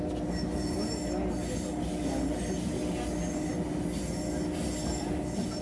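CPTM Série 2000 electric multiple unit's traction sound: loud, steady running noise with a low hum, and high-pitched whining tones that come and go.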